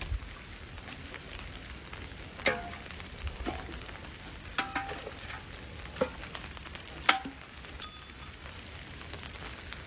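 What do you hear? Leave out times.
Steady hiss of light rain falling on dry leaf litter.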